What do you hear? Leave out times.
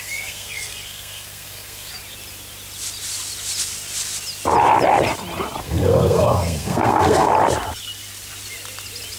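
Iberian wolves snarling and growling in three short, loud bouts.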